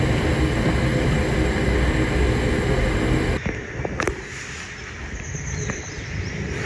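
A steady low mechanical hum with a rumble under it, which cuts off about three and a half seconds in. Quieter background follows, and a single sharp click comes about half a second later.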